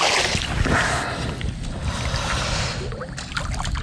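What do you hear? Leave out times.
A hooked fish splashing and thrashing at the water's surface.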